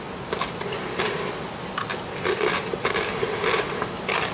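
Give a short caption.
Close-up chewing of Reese's Pieces.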